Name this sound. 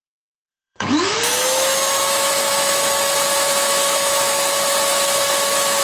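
shop vacuum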